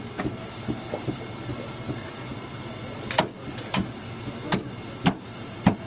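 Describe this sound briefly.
Meat cleaver chopping through barbecued pork onto a thick round wooden chopping block.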